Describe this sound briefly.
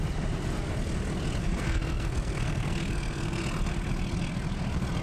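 Meter-gauge passenger train running, heard from the side of a moving coach: a steady rumble and clatter of wheels on the track.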